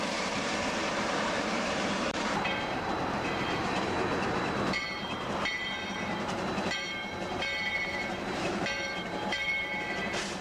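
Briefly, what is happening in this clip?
Shay geared steam locomotive No. 14 working along with a train: a steady rush of running noise.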